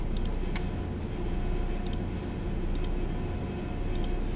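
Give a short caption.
A few scattered clicks at a computer, some in quick pairs, over a low steady hum.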